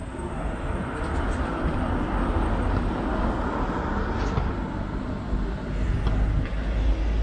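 Steady outdoor traffic-like noise with a low rumble that grows louder in the second half.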